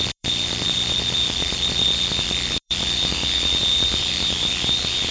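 Steady hiss and hum with a thin high whine, typical of a worn videotape's sound track carrying no programme sound. It cuts out completely three times for a split second.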